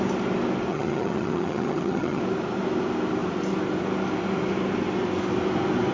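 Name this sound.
welder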